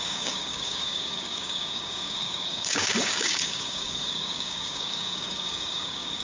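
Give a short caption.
Insects trilling steadily in a high, fine pulsing tone.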